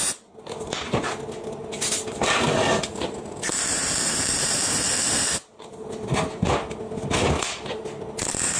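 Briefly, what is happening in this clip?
MIG welding on steel box section.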